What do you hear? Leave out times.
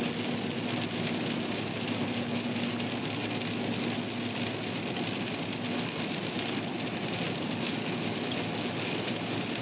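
Steady rain noise over a vehicle's engine running, with a constant low hum underneath.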